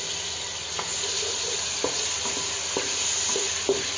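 Raw ground onion paste sizzling in hot oil in a non-stick pot, stirred with a wooden spoon. The spoon knocks against the pot about once a second.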